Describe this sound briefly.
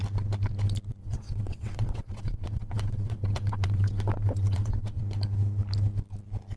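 Close-miked chewing of fresh strawberries: a dense run of wet mouth clicks and squelches, with more bites taken along the way. A loud steady low hum runs underneath.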